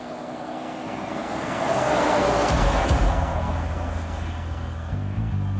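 A truck passing by on the road: tyre and engine noise builds to a peak about two seconds in, with a falling whine as it goes past. A steady low bass comes in about two and a half seconds in.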